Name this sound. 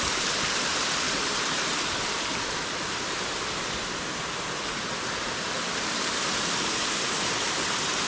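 creek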